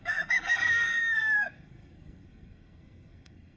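White leghorn rooster crowing once, a crow of about a second and a half that ends on a long held note dropping at the very end.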